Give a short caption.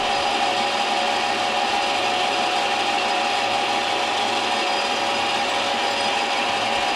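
Metal lathe running steadily with a constant whine from its drive while a cutting tool turns down the outside of a spinning metal workpiece.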